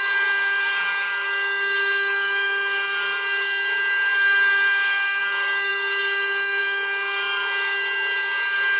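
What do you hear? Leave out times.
800 W CNC router spindle spinning a carbide end mill through aluminium plate.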